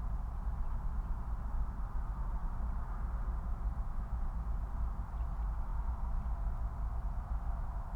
Moorlinse, Berlin Buch - near the pond, ambience
03:19 Moorlinse, Berlin Buch